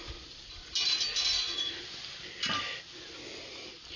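Metal clinking and clattering as a steel plate is handled, one ringing clatter about a second in, then a smaller knock.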